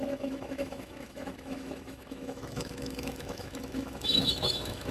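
Road rollers' diesel engines running with a steady low drone, one a yellow Sakai SV513D single-drum roller. A brief high-pitched beeping comes in about four seconds in.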